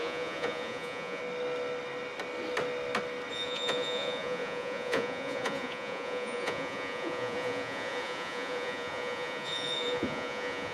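Found-object instruments of a live theatre sound score: a steady drone of held tones, three sharp knocks in the first half, and two short high ringing notes.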